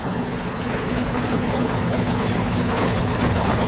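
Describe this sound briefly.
Class 37 diesel locomotives with English Electric V12 engines running past under power, coupled to two Class 73 electro-diesels.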